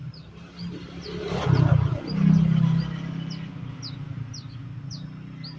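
A bird calling over and over with short, quick down-slurred chirps, two or three a second. About one and a half seconds in, a louder low rumble with a hum swells up and fades after about a second and a half.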